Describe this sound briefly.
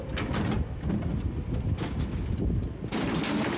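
Excavator diesel engine and hydraulics running under load as the steel bucket scrapes and clanks through broken reinforced concrete, rebar and rubble.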